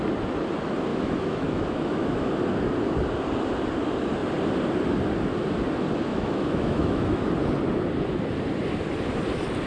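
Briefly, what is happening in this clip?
Rough ocean surf breaking and washing over the rocks, a steady rushing wash, with wind buffeting the microphone.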